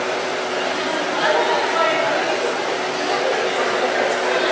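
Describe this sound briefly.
Indistinct chatter of several people in a large room, with a steady hum under it.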